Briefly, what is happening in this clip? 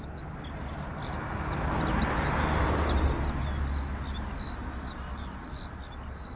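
Small birds chirping continuously over wind rumbling on the microphone.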